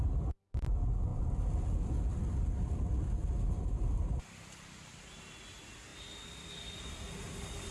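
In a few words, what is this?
car traffic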